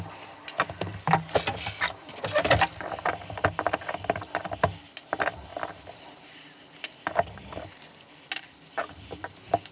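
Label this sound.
power tool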